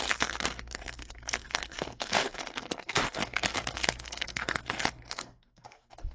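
Crinkling and crackling of Bowman Chrome trading cards and their foil packs being handled by hand: a dense run of rustles and small sharp clicks that thins to a few faint rustles about five and a half seconds in.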